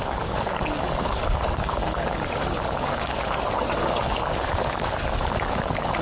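Chicken gravy boiling hard in a metal kadai over a wood fire: a steady, dense bubbling and popping. The gravy is being boiled down to thicken.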